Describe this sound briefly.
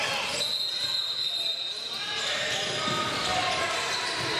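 Basketball game in a large gymnasium: a basketball bouncing on the hardwood court amid players' and spectators' voices, echoing through the hall.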